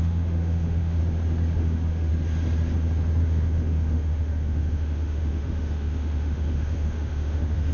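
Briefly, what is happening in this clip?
Motorcycle being ridden slowly along a street: a steady low rumble of engine and riding noise.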